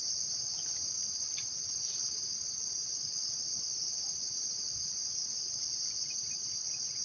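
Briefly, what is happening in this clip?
Steady high-pitched drone of an insect chorus in swampy vegetation, unbroken throughout.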